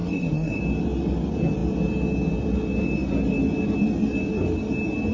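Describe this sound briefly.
Steady low machine rumble inside a steel hull, with a constant thin whine over it and a few sharp knocks.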